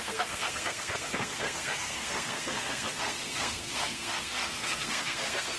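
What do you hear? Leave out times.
Pressure-washer jet of hot water hitting a semi truck's polished alloy wheel and tyre: a steady hiss with water spattering off the metal.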